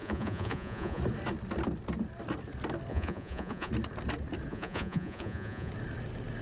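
A school of small tuna (tongkol) feeding at the surface, the water 'boiling': many irregular little splashes patter like rain, over a steady low rumble.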